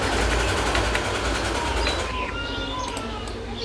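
Steady low background hum and hiss, with an animal giving a few short high-pitched calls from about halfway through.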